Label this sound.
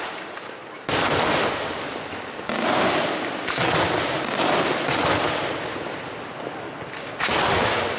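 fireworks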